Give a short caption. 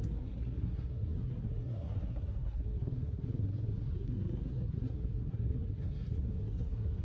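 Small motorcycle's engine running steadily at low road speed, heard from the rider's seat as a loud, even hum.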